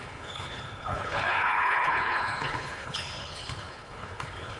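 Basketball game in a gym: the ball bouncing on the hardwood and sneakers squeaking, echoing in the large hall. A louder drawn-out squeal swells around the middle.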